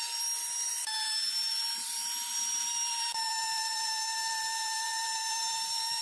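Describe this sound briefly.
A trim router runs at a steady high whine while it cuts wood along a template.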